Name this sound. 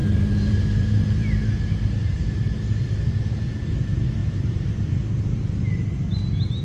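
vehicle engine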